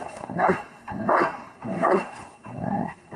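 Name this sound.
dog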